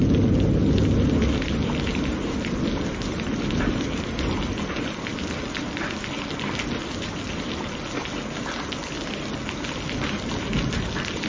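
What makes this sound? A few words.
thunderstorm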